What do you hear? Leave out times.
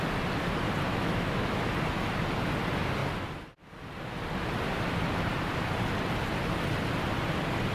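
Loud, steady rushing noise like static or rushing air, with no voice or tune.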